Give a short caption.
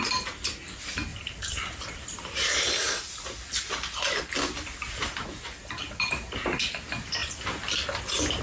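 Spoons scraping and tapping against bowls and a frying pan, with chewing and slurping of two people eating, in short irregular clicks and scrapes.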